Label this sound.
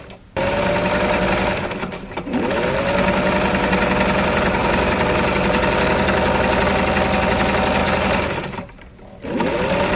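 sewing machine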